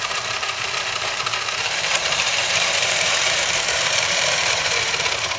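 Electric gear motor from an RC Tiger tank driving a model paddle steamer's paddle wheels forward through a steel roller chain: a steady mechanical running sound that cuts off suddenly near the end.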